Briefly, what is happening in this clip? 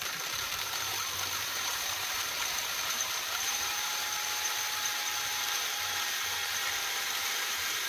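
Electric drill driving a hole saw through steel tube in a tube notcher.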